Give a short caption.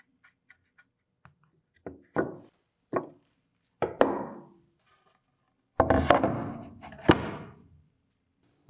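Workshop handling of wood.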